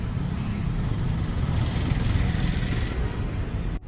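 A moving bus, heard from inside: a steady low engine and road rumble, with a louder hiss about halfway through. The sound breaks off abruptly near the end.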